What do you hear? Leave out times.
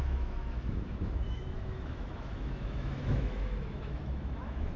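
City street traffic.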